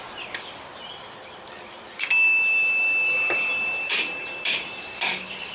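Hammer tapping on the rusted steel clevis of a truck brake chamber pushrod, set on a socket, to break it loose: four sharp metal strikes. The first leaves a long high metallic ring that fades slowly, and the last three come about half a second apart near the end.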